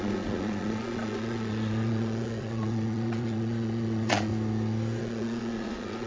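Distant mini excavator's diesel engine running under working load, a steady low drone that swells and eases. A single sharp click just under four and a half seconds in.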